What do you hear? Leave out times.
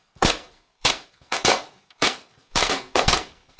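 Gunfire at an outdoor range.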